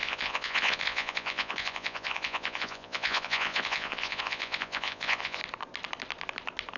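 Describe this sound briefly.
A single finger snap.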